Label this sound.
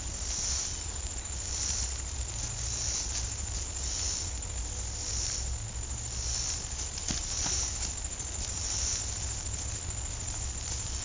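insects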